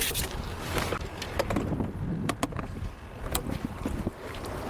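Wind buffeting the microphone on an open boat, a heavy low rumble, with a few sharp ticks near the middle.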